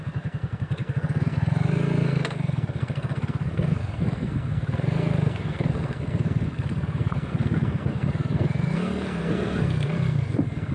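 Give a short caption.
Suzuki motorcycle engine running at low speed on a dirt track, heard close from the rider's seat, with a fast low pulsing beat.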